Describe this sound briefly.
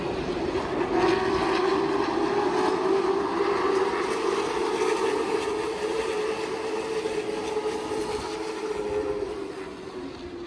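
A field of Late Model stock cars running together in a pack, their engines merging into one loud drone.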